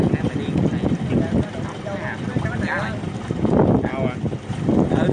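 Men's voices talking and calling out over a steady low rumble.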